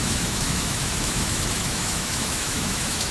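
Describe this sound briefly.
Thunderstorm: steady rain hissing.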